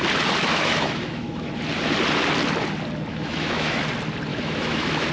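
Sea water rushing and washing past a moving sailboat, surging about four times, roughly every one and a half seconds, with a faint steady low hum underneath.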